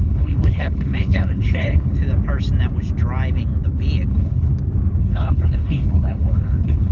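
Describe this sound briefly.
Steady low rumble of a moving car heard from inside the cabin, with a person talking over it on and off.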